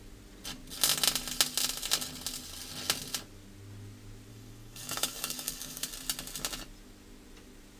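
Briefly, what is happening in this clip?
MIG welder tack-welding iron scrolls together.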